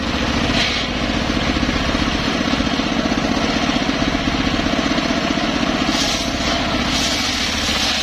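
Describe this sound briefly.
Engine-driven sawmill circular saw running steadily and ripping lengthwise through a teak log, the engine's drone under the rasp of the blade in the wood.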